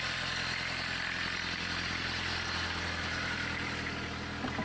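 Volkswagen diesel engine idling steadily.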